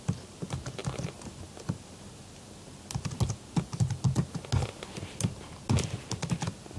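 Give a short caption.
Typing on a computer keyboard.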